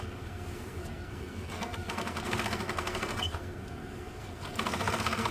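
Electric sewing machine stitching hand-spun yarn down onto fabric (couching), its needle running in a rapid, even patter, with louder spells around one and a half seconds in and near the end.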